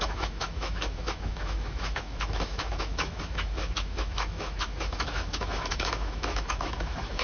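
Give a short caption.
Crisp iceberg lettuce leaves crackling and tearing as they are pulled off the head and handled.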